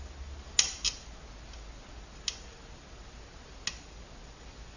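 Light, sharp clicks of a soldering iron's metal tip against the connector pins while desoldering the keyboard connector of a ZX81 circuit board: a close pair about a second in, then two single clicks spaced about a second and a half apart.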